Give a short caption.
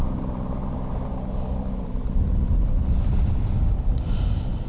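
Helicopter flying away.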